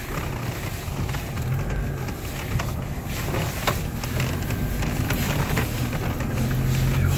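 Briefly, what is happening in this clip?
Car engine running and tyres rolling over a rough dirt track, heard from inside the cabin as a steady low hum.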